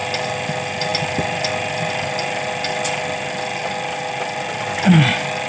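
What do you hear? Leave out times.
Refrigeration vacuum pump running steadily with an even motor hum, evacuating a refrigerator's sealed system through a manifold gauge set.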